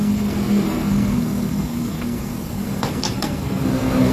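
A few sharp metallic clicks as the blade and its clamp plate are taken out of an electric hand planer's cutter drum, one about two seconds in and three in quick succession about three seconds in, over a steady low hum.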